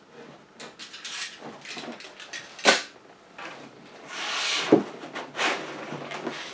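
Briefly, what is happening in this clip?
Cardboard box being opened by hand: a run of scrapes, rubs and sharp knocks of cardboard.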